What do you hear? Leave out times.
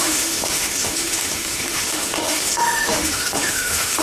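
Crushed garlic cloves with cumin, mustard seeds and dried red chillies sizzling in hot oil in a kadai. A wooden spoon stirs them, with small scrapes and knocks against the pan.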